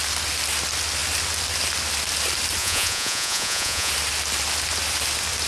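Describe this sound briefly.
Steady rain, an even hiss throughout.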